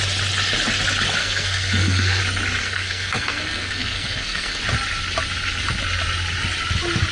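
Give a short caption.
Pieces of Atlantic croaker and mackerel sizzling in hot oil in a wide aluminium pot.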